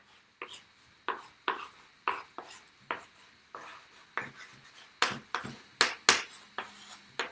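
Writing on a blackboard: a run of short, sharp, scratchy strokes and taps, about two a second, as letters are written.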